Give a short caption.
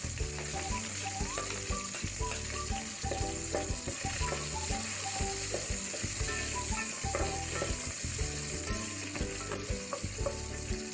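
Garlic and sliced onion sizzling in hot cooking oil in an aluminium pot, with occasional knocks.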